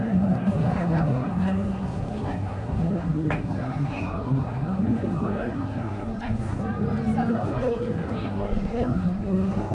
Thessaloniki, Greece - Navarinou pedestrian road
A dance academy did a happening in Navarinou pedestrian road in order to be advertised. Various dancers danced tango etc. A lot of people enjoyed the unexpected event!
Ελλάδα, European Union, 18 July 2013